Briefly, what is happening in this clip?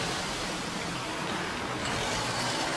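Cars driving across a railway level crossing just after a train has cleared.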